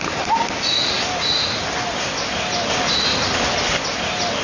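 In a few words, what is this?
birds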